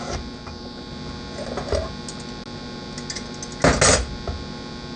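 Steady electrical hum under faint small taps and scrapes of work at the bench. About four seconds in come two loud, quick clatters close together as the work lamp over the bench is grabbed and moved.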